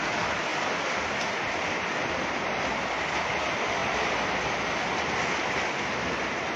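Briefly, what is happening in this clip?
Heavy rain and hail pelting corrugated metal roofs, a dense steady hiss that gradually eases.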